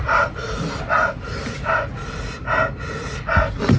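A person panting hard through an open mouth, one breathy huff about every 0.8 seconds, typical of trying to cool a mouth burning from the Jolo chip. A sharp knock right at the start and another near the end.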